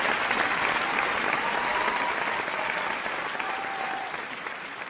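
Audience applauding, a dense, even clapping that slowly fades away toward the end.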